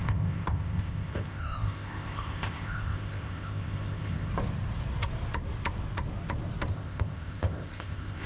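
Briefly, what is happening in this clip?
Meat cleaver chopping through a roast duck onto a thick wooden chopping block.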